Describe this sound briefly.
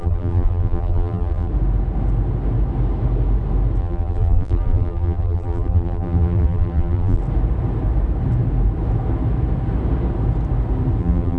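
Car driving at a steady speed: a steady low rumble of engine and tyre noise on the road surface.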